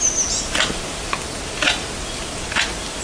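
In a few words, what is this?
knife carving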